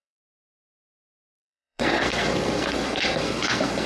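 Dead silence for about two seconds, then a home camcorder's steady hiss with short, sharp sucking and smacking noises from a baby feeding hard on a bottle of rice cereal.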